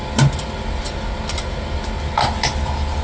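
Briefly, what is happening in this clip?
A handful of light, scattered clicks and taps from handling small tools and wires at a soldering bench, over a low steady hum.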